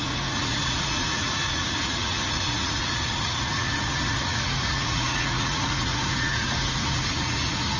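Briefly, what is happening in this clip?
Automatic-feed circular-saw edging machine running, its paired saw blades trimming the bark edges off a log slab, with a steady machine noise.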